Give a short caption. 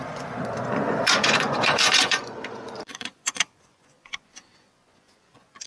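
Steel hitch safety chain rattling and clinking as it is handled and hooked.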